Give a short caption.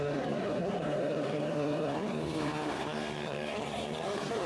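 Several flat-track racing motorcycles at race speed, their engines rising and falling in pitch as they sweep past on the dirt oval.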